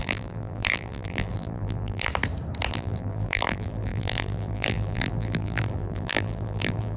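Rhyolite point being pressure-flaked with a deer-antler flaker: a string of about fifteen sharp, irregularly spaced clicks and crunches as small flakes snap off the stone's edge.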